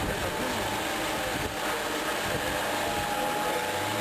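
A vehicle engine running steadily under a constant rushing noise.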